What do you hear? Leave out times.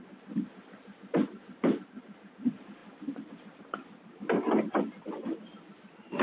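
Irregular knocks and clunks, about eight in all.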